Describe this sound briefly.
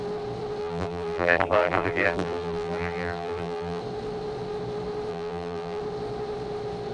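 Steady cockpit drone inside SpaceShipOne as it glides in unpowered with its gear down, carrying a constant hum-like tone.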